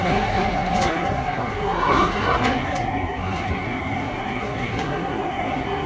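A 12-volt linear actuator's electric motor runs with a steady whine, made of several constant tones, as it slowly drives the chicken coop door down on its slides.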